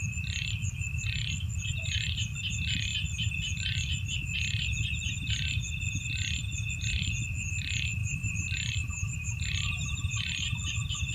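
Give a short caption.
Night chorus of insects and frogs in a rice paddy.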